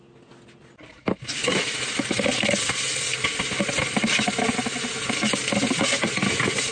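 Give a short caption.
Tap water running into a stainless steel sink while something is washed under it.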